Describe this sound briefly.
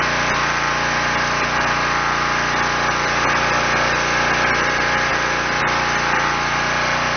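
Craftsman gas pressure washer's small engine running steadily, now that the automatic choke has been put right.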